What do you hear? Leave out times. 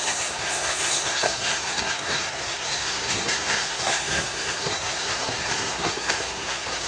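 Freight train boxcars rolling past, their steel wheels clattering steadily over the rail joints with a continuous rumble and hiss.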